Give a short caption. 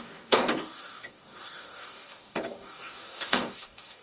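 About ten short, irregularly spaced clicks and knocks.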